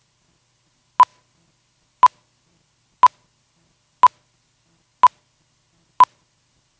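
Countdown beeps of a videotape leader: seven short beeps of the same pitch, one every second, timing the slate's countdown to the start of the programme.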